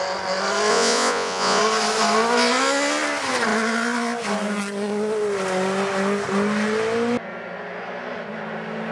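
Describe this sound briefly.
Volkswagen Golf rally cars at full throttle, engines revving up and down through gear changes, in clips cut one after another.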